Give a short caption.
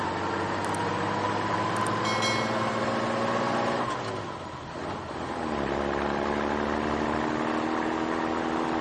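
Truck engine sound, its pitch climbing slowly as if accelerating.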